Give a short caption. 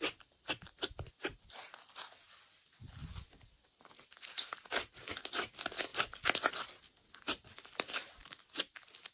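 Glossy slime being squeezed, stretched and kneaded by hand, making dense, irregular sticky crackles and clicks.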